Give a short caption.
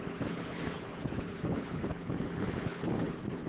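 A boat's engine running steadily as a low, even drone while under way, with wind buffeting the microphone in gusts over it.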